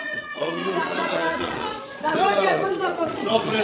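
Several people's voices talking over one another, with no single clear speaker.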